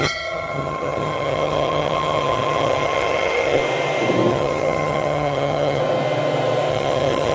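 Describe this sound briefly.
Homemade vacuum cleaner's small DC motor and impeller fan: a few clicks.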